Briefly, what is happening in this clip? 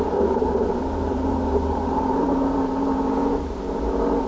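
Mercedes-AMG GT R's twin-turbo V8 heard from inside the cabin, pulling hard through the gears.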